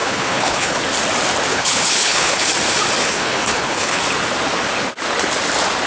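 Steady hissing background noise of an outdoor camcorder recording, with a few short louder bursts of noise about one and a half seconds in. It cuts out briefly near the end.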